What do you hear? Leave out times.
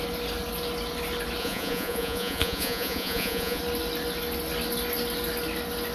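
Reef aquarium's water pumps running, with water circulating and a steady hum.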